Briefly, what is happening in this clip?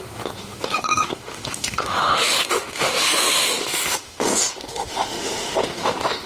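Close-miked eating: a person biting into and chewing saucy braised beef rib meat and rice, a continuous run of wet, sticky mouth clicks with now and then a louder bite.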